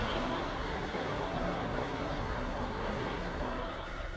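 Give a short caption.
Wind rushing over the microphone of a camera mounted on a hang glider in flight.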